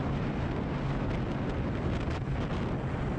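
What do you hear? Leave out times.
Kawasaki Z900's inline-four engine running under way.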